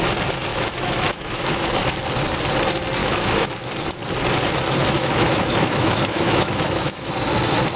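Cloudburst with large hailstones and heavy rain beating on a car, heard from inside it: a loud, dense, steady noise of countless impacts.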